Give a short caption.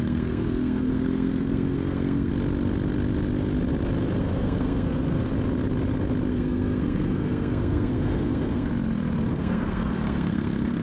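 Briggs & Stratton LO206 four-stroke single-cylinder kart engine running hard at race pace, heard from on board the kart.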